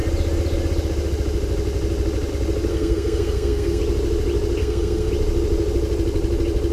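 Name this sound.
motorcycle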